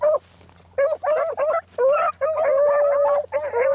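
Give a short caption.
A pack of beagles baying together on a rabbit's scent line: long drawn-out bawls mixed with short choppy barks, overlapping almost without a break.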